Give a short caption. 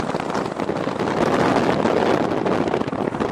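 Wind rushing over the microphone of a camera filming from a moving car, mixed with steady road and tyre noise.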